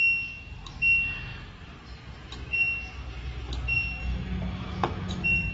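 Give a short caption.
LG front-loading washing machine's control panel beeping: short, high beeps, singly and in quick runs, as the program dial is clicked round through its settings. The beeps show that the machine's button sound has been switched back on.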